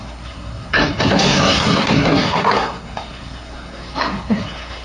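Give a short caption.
Cordless drill fitted with a step bit boring through the furnace cabinet's sheet-metal side panel in three short bursts, each with a high whine. Knocks and tool handling fall between the bursts.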